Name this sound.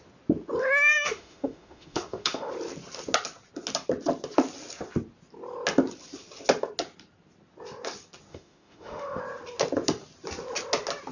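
cat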